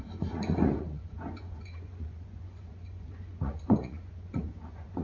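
Hands squeezing and pressing soft Welsh cake dough in a stoneware mixing bowl, with a few sharp clicks and knocks a little past the middle, over a steady low hum.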